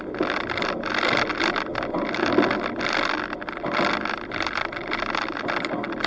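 Wind and driving noise on a roof-mounted camera's microphone as a 4WD drives along a dirt track: an uneven rushing that surges louder near the end, with a few brief knocks.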